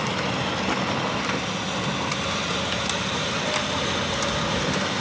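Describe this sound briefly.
Electric drive motors and gearboxes of a custom Power Wheels ramp truck whining steadily while it hauls two ride-on toys on its flatbed, wheels rolling on pavement. The sound grows gradually louder.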